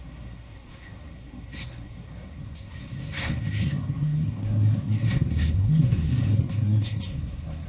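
Small fish scraped and cut against the blade of a bonti, an upright Bengali cutting blade: irregular sharp scrapes and clicks, busiest from about three seconds in. A low hum swells underneath at the same time.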